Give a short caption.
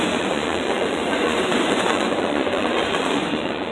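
Empty intermodal double-stack well cars of a freight train rolling past: a loud, steady rumble and clickety-clack of steel wheels on rail.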